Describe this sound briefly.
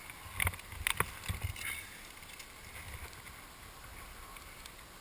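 Scattered knocks and light clinks of climbing gear, carabiners and quickdraws, with rope being handled, picked up close by a head-mounted camera.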